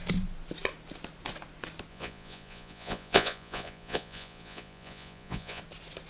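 Tarot cards being handled and laid out: a string of soft, irregular card clicks and slides as cards come off the deck, the sharpest about halfway through.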